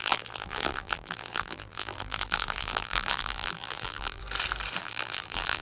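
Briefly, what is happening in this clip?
Thin clear plastic bag crinkling and crackling as it is handled and opened by hand, a dense run of quick crackles with a couple of brief pauses.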